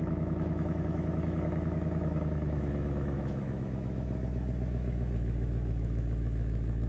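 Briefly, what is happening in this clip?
Ford Mustang GT's 5.0-litre V8 idling through its stock quad-tip exhaust, still cold.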